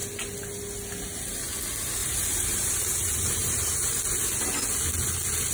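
Cubes of parboiled potato and chorizo sizzling in a hot oiled frying pan, growing louder as the pan is moved to mix them. There is one sharp thump near the end.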